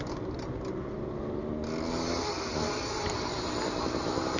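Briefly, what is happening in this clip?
Bicycle freewheel ticking as the bike coasts slowly downhill.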